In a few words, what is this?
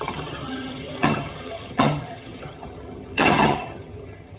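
spatula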